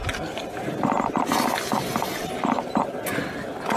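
Animals struggling over a warthog kill: several bursts of rapid, pulsing calls, with a brief hiss-like noise between them.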